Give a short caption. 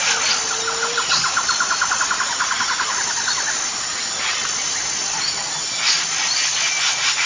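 Natural forest ambience: a steady high insect drone with recurring pulsing trills and scattered short bird chirps.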